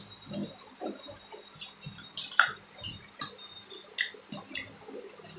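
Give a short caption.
Eating sounds: wet chewing and lip smacks with a scattering of short clicks, as two people eat rice and curry by hand.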